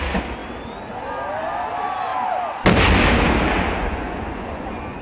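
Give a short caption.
Fireworks exploding in heavy blasts.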